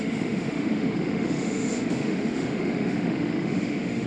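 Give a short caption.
Automatic tunnel car wash machinery running: a steady mechanical rumble with water spraying as the hanging cloth curtains swing over a car.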